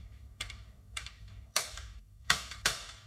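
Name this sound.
computer keyboard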